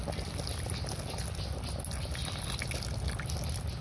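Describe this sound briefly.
Soup splashing and trickling as it is scooped up with a coconut-shell ladle and poured back into the wok, with scattered small clicks and crackles. A steady low rumble of wind on the microphone runs underneath.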